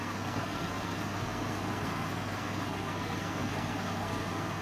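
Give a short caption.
Steady background hum and hiss, even and unchanging, with a constant low drone.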